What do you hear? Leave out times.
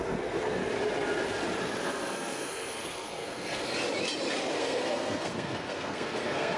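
Freight train of tank wagons rolling past close by.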